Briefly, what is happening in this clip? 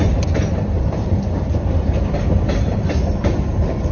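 Freight train of hopper and gondola cars rolling steadily past, wheels clicking over the rail joints under a continuous rumble.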